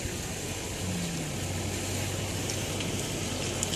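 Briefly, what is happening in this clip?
Vehicle engine idling with a steady low hum, under an even open-air hiss.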